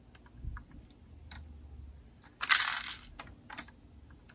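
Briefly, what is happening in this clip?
Small plastic clicks and clacks of Lego pieces as a Lego garbage truck is handled and its side arm grabs the little bins.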